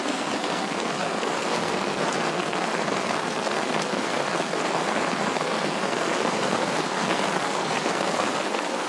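Heavy rain pouring steadily onto wet ground and the river surface: a dense, even hiss of drops that never lets up.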